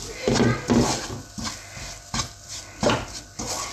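Spatula scraping and knocking against a frying pan in a quick series of strokes, stirring flour into melted butter to make a roux.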